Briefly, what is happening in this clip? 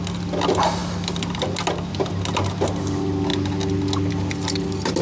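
Small scattered clicks and light rattling of wires and a metal spade connector being handled and fitted onto a contactor terminal.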